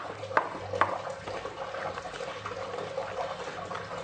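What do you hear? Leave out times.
Pestle grinding and scraping a wet peanut and petis paste round an earthenware mortar: a steady wet rubbing and squelching.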